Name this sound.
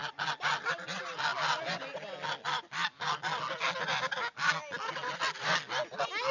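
goose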